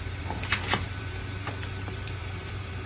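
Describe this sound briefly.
Scattered light clicks and knocks over a steady low hum: handling noise as a refrigerator is moved through a doorway on lifting straps.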